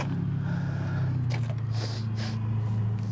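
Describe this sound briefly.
A vehicle engine idling nearby.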